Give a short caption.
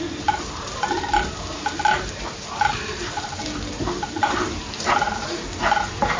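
Spatula stirring onions and ground spices frying in a frying pan: a steady sizzle under irregular scrapes and clinks of the spatula against the pan. The chilli, coriander and turmeric powders are being fried into the onion masala.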